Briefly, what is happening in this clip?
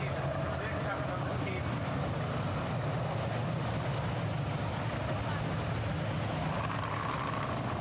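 A field of winged sprint cars running round the dirt oval, their engines a steady drone throughout.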